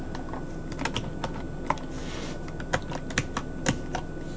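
Typing on a computer keyboard: a run of irregular key clicks.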